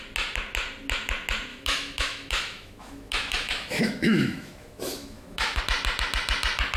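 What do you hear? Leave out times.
Tok sen massage: a wooden mallet rapidly tapping a wooden wedge held against a person's back, giving fast runs of sharp wooden clicks broken by short pauses.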